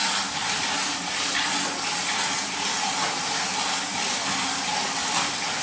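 Milk squirting into a steel pail as a water buffalo is milked by hand: a steady run of jets hitting the milk in the bucket.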